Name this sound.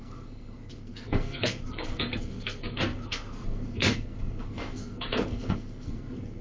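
knocks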